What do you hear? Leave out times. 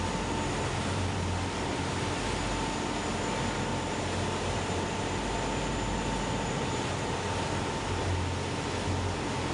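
Squadron 78 motor yacht running at speed: a steady engine drone with a constant whine, over the rushing of the churning wake water.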